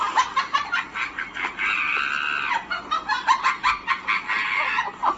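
Chicken-like clucking: quick, repeated short notes, with one longer, drawn-out call about one and a half seconds in.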